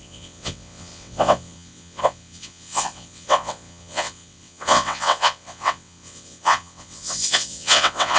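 Slime being squeezed and worked by hand, giving irregular sticky clicks and pops that come closer together from about halfway through, densest near the end.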